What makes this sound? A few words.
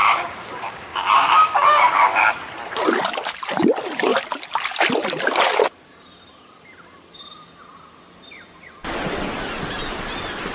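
flamingo flock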